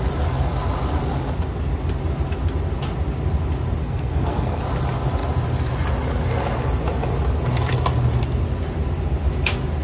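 Scratch-built model locomotive with worm-gear-driven trucks running slowly along the track: a steady low mechanical hum from the motor and gears, with a few faint clicks.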